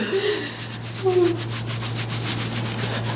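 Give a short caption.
A steady low mechanical hum with rapid, even ticking.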